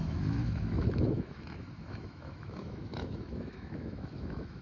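Ram heavy-duty pickup's Cummins diesel engine pulling through mud, loud for the first second and a half, then easing to a lower, quieter run. Wind on the microphone.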